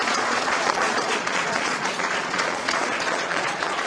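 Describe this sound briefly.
Audience applauding.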